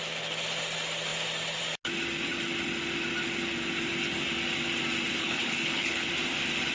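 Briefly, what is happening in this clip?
Tracked half-feed combine harvester running while harvesting paddy: a steady engine drone with the hum of the machinery.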